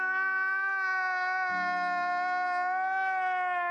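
A man's long, drawn-out crying wail, one held pitch with a lower tone joining beneath it about halfway through.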